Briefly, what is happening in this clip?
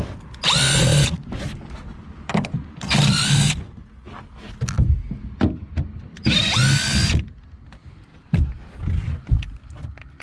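Cordless screwdriver backing screws out of a carpeted boat floor panel.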